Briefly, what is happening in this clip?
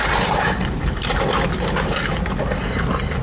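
Close-up chewing and crunching of battered fried whiting and fries, with many irregular crunches and a few louder bursts.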